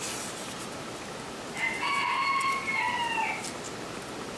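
A single faint drawn-out animal call about two seconds in, held level for nearly two seconds before its pitch drops at the end.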